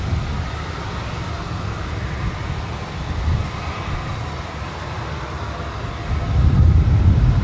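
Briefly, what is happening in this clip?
Distant Boeing 767-300 twin-jet airliner on final approach.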